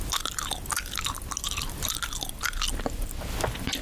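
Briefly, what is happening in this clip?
Chewing gum being chewed right up against the microphone.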